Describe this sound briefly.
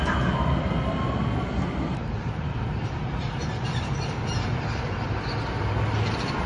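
Kinkisharyo P3010 light-rail train pulling out of a station, its traction motors whining up in pitch as it gathers speed over a steady rumble.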